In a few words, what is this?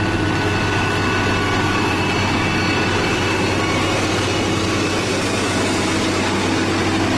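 motor grader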